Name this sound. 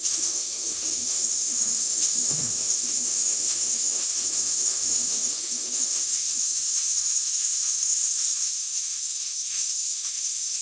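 water tap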